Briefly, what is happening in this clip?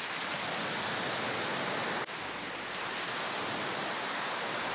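Sea surf breaking and washing up a sandy beach: a loud, steady rush of waves.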